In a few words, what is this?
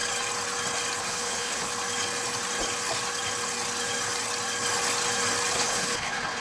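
stand mixer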